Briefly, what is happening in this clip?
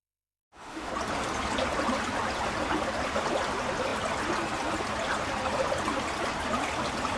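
Fast mountain river rushing over rocks.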